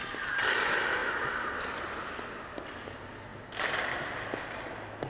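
Two sudden bangs echoing around an ice rink arena, about half a second in and again about three and a half seconds in, over a steady rink hiss, with a few light clicks near the end.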